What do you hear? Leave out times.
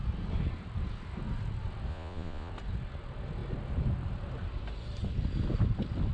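Wind buffeting the microphone of a chest-mounted GoPro on a moving bicycle, a low, uneven rush over the hiss of tyres on a concrete path, with a couple of faint clicks.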